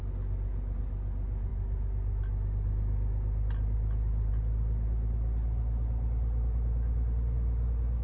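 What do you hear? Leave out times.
Truck engine running with a low, steady rumble.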